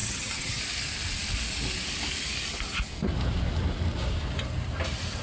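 A pan of food cooking, with a steady steaming, sizzling hiss. About three seconds in there is a sharp knock, after which the hiss fades and a lower rumble carries on.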